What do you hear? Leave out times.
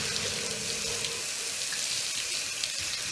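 Shower heads running, water spraying onto tiles and bodies in a tiled communal shower.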